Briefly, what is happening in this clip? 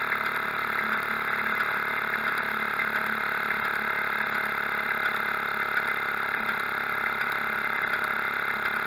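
Maytag Model 72 twin-cylinder two-stroke washing-machine engine running steadily as it drives a homemade motor bicycle along.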